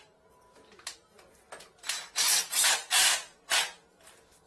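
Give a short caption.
Flexible-shaft drain-cleaning cable being pulled by hand off its drum reel: loud, irregular scraping and rubbing strokes of the cable sliding over the reel, in several groups.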